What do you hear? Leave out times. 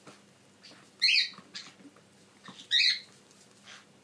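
Galah drinking strawberry milk from a pint glass.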